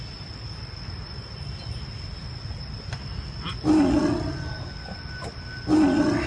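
White tiger snarling twice at close range, two sudden loud bursts about two seconds apart, each fading over about a second.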